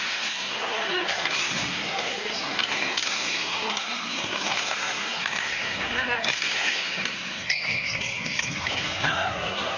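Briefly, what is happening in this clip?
Ball hockey play on an indoor arena floor: sticks and the plastic ball clacking and knocking on the concrete over and over, with players and spectators shouting, echoing in the rink.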